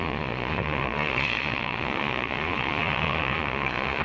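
Ice hockey play heard from a camera on the goal net: a steady hiss of skates carving the ice over the rink's din, with a few light stick and puck clicks.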